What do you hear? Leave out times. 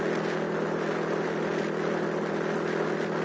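Yamaha XTZ125's single-cylinder four-stroke engine running at a steady cruise, its note unchanging, with a constant rush of wind and road noise.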